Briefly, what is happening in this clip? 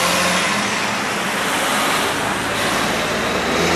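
A motor vehicle's engine running close by, over a steady rushing noise.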